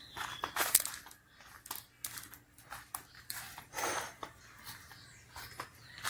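Scattered crunching and rustling noises at an uneven pace, with a sharp crackle about half a second in.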